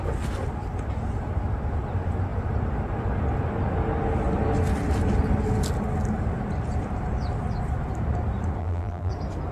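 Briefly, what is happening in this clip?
Hands working loose potting soil and bark mulch around seedlings in a raised bed.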